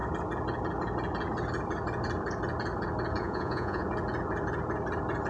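Steady low background hum with an even hiss, unchanging throughout, with no distinct event.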